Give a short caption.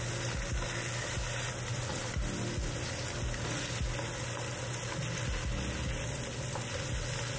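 Tilapia and swai fillets frying in oil in a pan: a steady sizzle with faint small crackles.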